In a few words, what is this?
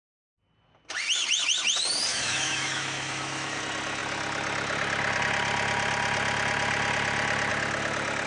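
van engine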